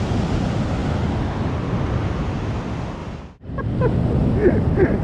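Ocean surf breaking on a beach, with wind buffeting the microphone: a steady rushing noise that drops out abruptly for a moment about three and a half seconds in, then resumes.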